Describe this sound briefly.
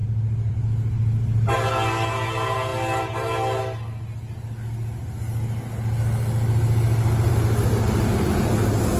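Diesel freight train at a grade crossing.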